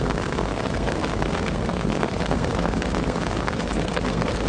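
Heavy rain falling steadily, a dense ticking of drops.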